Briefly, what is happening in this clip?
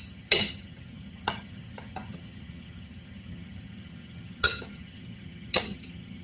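A metal serving spoon clinking and scraping against ceramic dishes while food is scooped from a bowl onto a plate: about a dozen irregular sharp clinks with a short ring.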